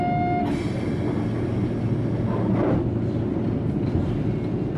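Cabin of a Toyohashi Railway 3500-series tram standing still, its equipment giving a steady low hum. A short ringing chime sounds at the start and again near the end, and a single sharp knock comes about three seconds in.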